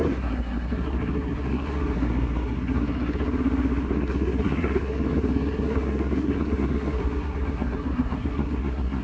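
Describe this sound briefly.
Kawasaki Ninja 400 parallel-twin engine running while the bike is ridden.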